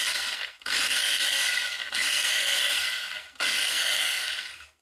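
Kenwood electric mini chopper whirring in pulses of about a second each, pressed on and off to chop garlic cloves finely; the last pulse stops about five seconds in.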